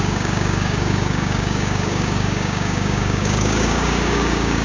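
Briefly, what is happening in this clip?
Cub Cadet HDS 2135 lawn tractor's Kohler engine running steadily while it mows, with the PTO-driven deck blades engaged and cutting grass.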